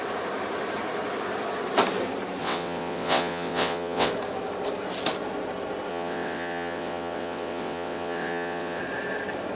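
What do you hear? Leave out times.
Mercedes CL500's V8 engine idling steadily.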